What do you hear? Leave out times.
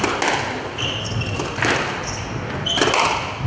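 A squash rally.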